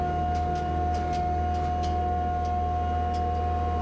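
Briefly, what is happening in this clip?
Diesel engine of a farm loader running steadily, with a steady high hydraulic whine and scattered light metal clicks and clanks as a galvanised cattle crush is manoeuvred into place.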